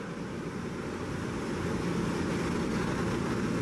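Diesel-electric locomotive engine running as the locomotive moves along the track: a steady low rumble with a droning tone that grows louder about halfway through.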